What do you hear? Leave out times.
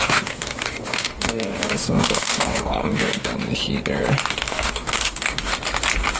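Crinkling and rustling of MRE foil-laminate pouches and a cardboard ration carton as they are handled, with many sharp crackles.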